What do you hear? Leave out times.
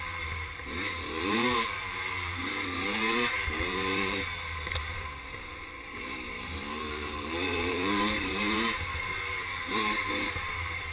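Kawasaki KX dirt bike's single-cylinder engine revving up and down with the throttle as it is ridden along a wooded trail.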